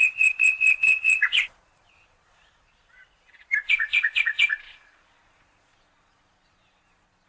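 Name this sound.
bird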